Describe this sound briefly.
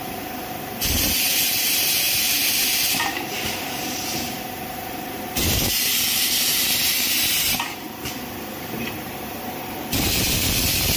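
Rotary double-head honey spoon filling and sealing machine running through its cycle.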